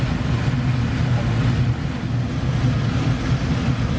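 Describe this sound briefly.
Motor ferry under way: its engine runs with a steady low hum beneath the rush and splash of the wake churning along the hull.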